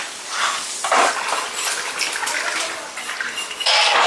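Water splashing and dripping in short, irregular bursts, with one louder splash about four seconds in.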